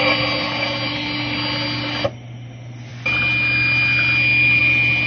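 Stepper motor driving a model railway turntable through a GT2 belt and pulley, running with a steady high-pitched whine over a low hum. The sound drops away for about a second, two seconds in, then resumes with the high whine stronger.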